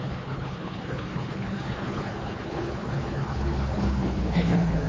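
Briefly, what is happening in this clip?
Motor vehicle engine running with a steady low drone.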